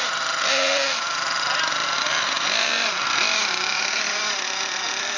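Small glow-fuel (nitro) engine of an RC monster truck running with a steady high buzz, with voices murmuring underneath.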